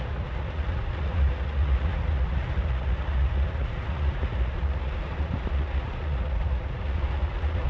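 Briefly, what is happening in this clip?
Heavy rain falling on a Jeep's roof and windshield, heard from inside the cabin while driving. Under it runs a steady low rumble of engine and road noise.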